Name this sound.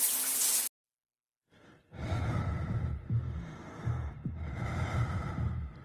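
shower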